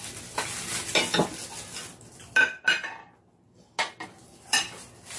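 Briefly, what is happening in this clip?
Metal spoon and chopsticks clinking and scraping against ceramic dishes and a pan.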